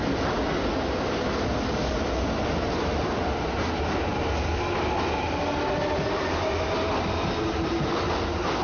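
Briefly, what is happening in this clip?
A Kintetsu 9820 series electric train running along an underground station platform: steady rolling noise with wheels clattering over rail joints, echoing in the enclosed station.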